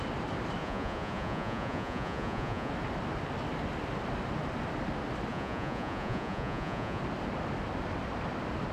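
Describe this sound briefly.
Hailstones pelting down on roofs and the ground.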